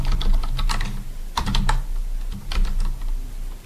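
Typing on a computer keyboard: rapid, irregular keystrokes in short bursts.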